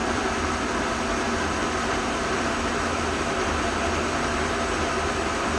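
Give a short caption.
Pacemaker engine lathe running steadily while an ACTEC CNMG carbide insert takes a turning cut on the spinning workpiece.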